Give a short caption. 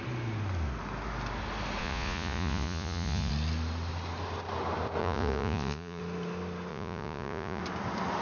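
Several sports-car engines revving and accelerating as cars drive past one after another, their pitch rising and falling.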